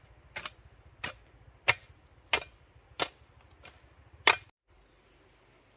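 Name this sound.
hoe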